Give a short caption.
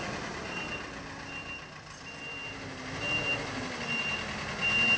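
Manitou MRT 1850 rotating telehandler's diesel engine driving and revving, its pitch rising and falling several times, with a reversing alarm beeping steadily in two long runs.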